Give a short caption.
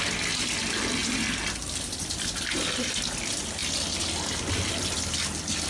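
Water from a tap splashing into a plastic bucket while goat tripe and intestines are rubbed and sloshed by hand, with scattered wet slaps.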